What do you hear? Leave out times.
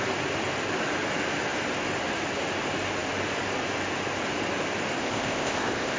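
Steady rushing of water spraying and pumping inside a running industrial basket washing machine.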